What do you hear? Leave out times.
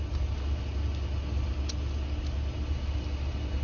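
Steady low rumble of a truck engine idling in the background, with a couple of faint sharp clicks of a screwdriver working a hose clamp.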